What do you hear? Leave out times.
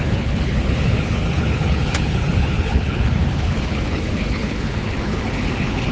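Steady low rumble of an airliner cockpit's background noise.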